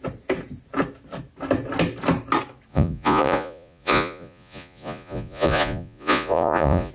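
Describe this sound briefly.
Irregular knocks, taps and thunks of the plastic housing of a small air compressor being handled, turned and shifted on a wooden workbench.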